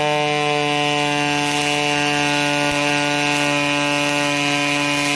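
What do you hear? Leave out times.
Pulsed MIG arc welding aluminum with 4043 wire: a steady buzzing hum at one even pitch with a hiss over it, without a break.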